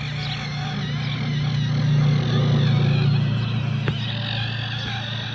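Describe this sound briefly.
Toy tractor's engine-like drone running steadily.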